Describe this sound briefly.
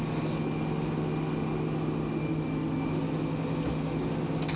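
Edmiston hydraulic sawmill running steadily, its power unit holding an even hum under the spinning circular head saw.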